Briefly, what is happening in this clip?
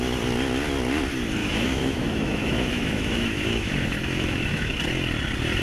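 Husqvarna FC350 four-stroke single-cylinder dirt bike engine under way, its pitch rising and falling over and over as the throttle is worked.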